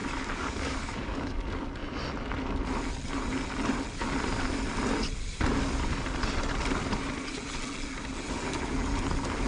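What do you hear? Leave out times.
Mountain bike descending a loose gravel-and-dirt trail: rushing tyre and wind noise on the microphone with a steady low hum, and a few sharp knocks as the bike hits bumps.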